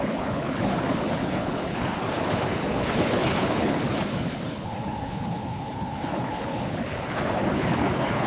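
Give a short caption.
Ocean surf breaking on the beach.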